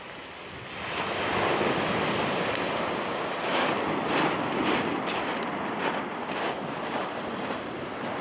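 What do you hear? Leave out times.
Sea waves breaking on a shingle beach.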